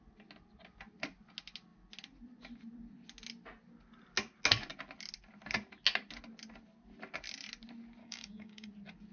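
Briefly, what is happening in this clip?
Hand tools and small metal parts clinking and clattering as they are handled, in many short irregular clicks.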